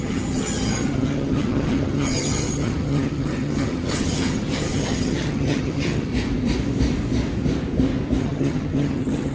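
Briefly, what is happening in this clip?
Freight train of covered goods wagons rolling past: a steady rumble of steel wheels on rail.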